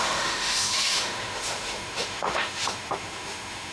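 Aluminium T-track being set into a slot in a wooden table top: a soft rubbing, then a handful of light clicks and knocks as it is pressed down to seat, with a sharper click near the end.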